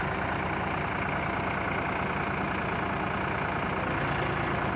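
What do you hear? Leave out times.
Sonalika DI-47 RX tractor's diesel engine running steadily under load, driving a Dashmesh paddy thresher, with the threshing drum and fans whirring.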